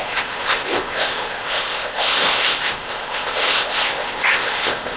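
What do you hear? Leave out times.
Hands pressing and smoothing self-adhesive kraft paper tape onto the edges of a cardboard cabinet: irregular rubbing and rustling of paper on cardboard, broken by several sharper crackles and knocks.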